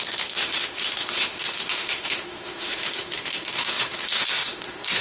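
Small plastic snack bag crinkling and clicking in the hands as a folded damp paper towel is pushed into it. The crinkling comes as a rapid run of small clicks, loudest about four to five seconds in, over a faint steady hum.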